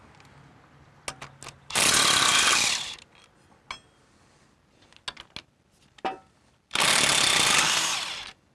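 Cordless impact wrench with an 18 mm socket hammering bolts loose, in two bursts of about a second and a half each. Sharp clicks of the socket being fitted onto the bolts come before each burst.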